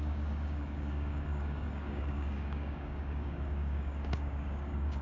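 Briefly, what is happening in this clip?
Steady low rumbling background noise.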